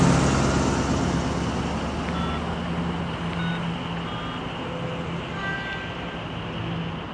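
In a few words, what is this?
car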